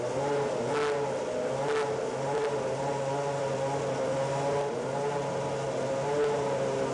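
A 1990s Ferrari Formula One car's V10 engine running at idle, its pitch wavering slightly, with two short hisses about one and two seconds in.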